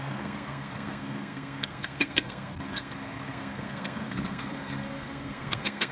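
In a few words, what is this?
hand tools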